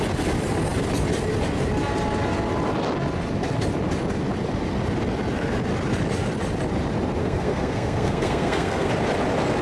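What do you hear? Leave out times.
Express passenger train running at speed, heard from the coach: a steady rumble of wheels on rails with clickety-clack over the rail joints.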